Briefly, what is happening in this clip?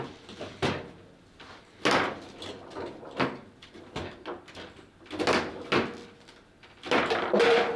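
Foosball play.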